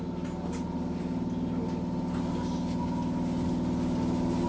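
Shin-Keisei electric commuter train running, heard from inside at the front of the train: a steady hum made of several fixed tones, growing a little louder as it goes.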